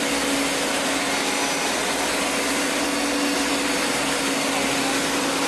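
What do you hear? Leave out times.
Hoover Power Scrub Elite carpet cleaner running on a hard floor: a steady motor whir with a hum that wavers slightly in pitch.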